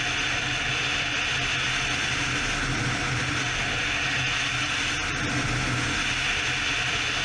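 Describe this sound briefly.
Steady wind rush and engine drone from a BMW touring motorcycle cruising at highway speed.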